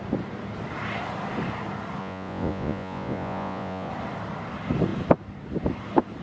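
Engines of harvesting machinery running steadily under wind noise on the microphone; from about five seconds in, a string of irregular sharp thumps.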